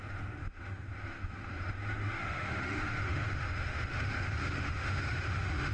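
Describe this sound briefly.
Suzuki DR200's single-cylinder four-stroke engine running as the dirt bike rides along a trail.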